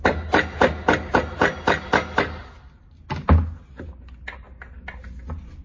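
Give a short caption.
Hammer tapping a gear shaft into its bearing in an ATV's GY6-type final-drive gearbox housing.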